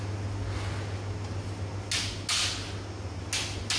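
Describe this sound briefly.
Bamboo shinai knocking together in kendo sparring.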